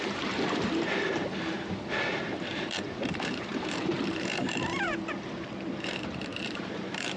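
Twin Yamaha 300 outboard motors running steadily as the boat travels over open water, with wind and water rushing past. A sharp knock comes about three seconds in.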